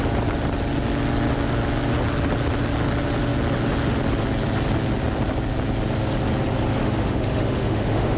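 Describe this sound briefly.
Titanium gyroplane in cruise flight: the engine and pusher propeller drone steadily over rushing wind in the open cockpit.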